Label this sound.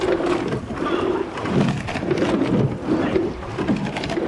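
rower breathing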